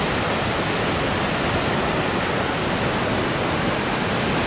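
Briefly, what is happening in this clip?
Water pouring out through the open spillway gates of a dam, a loud, steady rush of churning white water.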